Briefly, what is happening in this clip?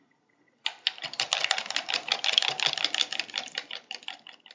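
Wooden stir stick scraping and clicking rapidly against the walls of a thin plastic cup while mixing casting resin, in two bouts.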